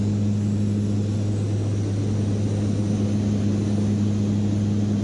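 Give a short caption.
Steady drone of a turboprop aircraft's engines and propellers heard from inside its cabin in level formation flight. It is a loud low hum with a fainter higher tone above it, and it does not change.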